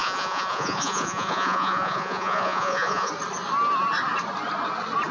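Many birds calling at once: a steady din of overlapping calls, with short calls that rise and fall in pitch standing out now and then.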